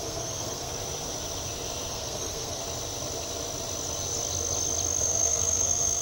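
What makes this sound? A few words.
insects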